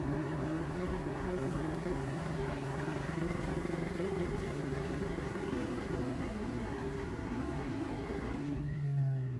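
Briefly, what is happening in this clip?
1998 Mustang GT's 4.6-litre V8 with an aftermarket Comp Cams XE270AH camshaft running without a tune, heard from inside the cabin while driving.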